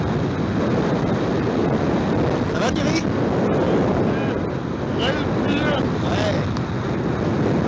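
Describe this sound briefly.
Wind buffeting the microphone of a camera on a paraglider in flight: a loud, rushing roar that swells and eases.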